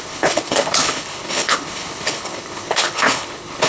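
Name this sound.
paper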